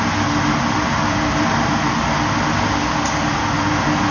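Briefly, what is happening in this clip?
Steady low hum and hiss of an underground room's background noise.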